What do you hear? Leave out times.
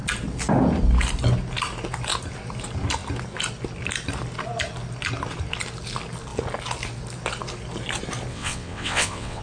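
Close-miked chewing and biting of mughlai paratha eaten by hand: a steady stream of small wet smacks and crunchy clicks.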